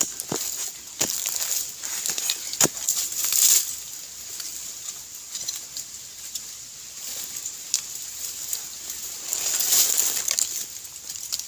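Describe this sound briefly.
Hand digging in dry, crumbly soil: scattered sharp knocks of a tool striking the earth and loose soil pattering down.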